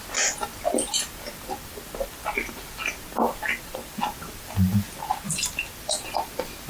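Close-miked chewing of a mouthful of sundae (Korean blood sausage): scattered soft, wet mouth clicks and smacks, with one sharper click about three seconds in.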